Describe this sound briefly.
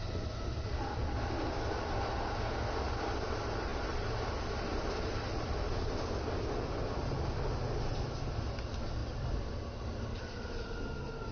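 Keihin-Tohoku Line E233-1000 series electric train heard from inside, braking into a station. A low rumble of wheels on rail is joined by a motor whine that falls in pitch as the train slows, and the whole sound grows quieter.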